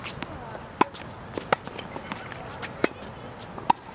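Tennis ball struck by rackets and bouncing on a hard court during a rally: sharp pops about once a second, the loudest about a second in, near the middle and near the end.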